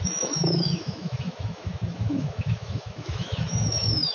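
A bird calling: a long, high whistle that slides down in pitch, given twice about three and a half seconds apart, with a few short, lower chirps around them. A low, uneven rumble runs underneath.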